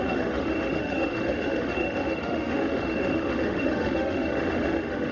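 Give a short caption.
Class 20 diesel locomotive's English Electric eight-cylinder engine idling steadily while standing, with a steady high-pitched whistle over the engine note.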